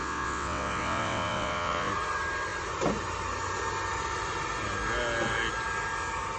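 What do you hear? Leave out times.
Midea MR02 robot vacuum cleaner running: a steady whirr from its suction motor and brushes.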